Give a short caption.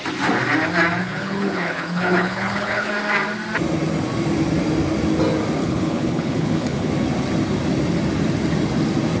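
Electric blender-grinder motor running, grinding ginger and garlic into a paste.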